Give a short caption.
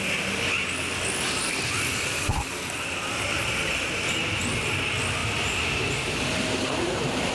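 Electric motor of a 1:10 RC drift car (Yokomo DRB chassis) whining up and down in quick, repeated rises and falls as the throttle is worked through the drift.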